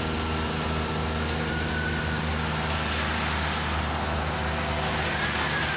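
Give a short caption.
Minivan engine running steadily while it pulls on a tow rope hitched to a car.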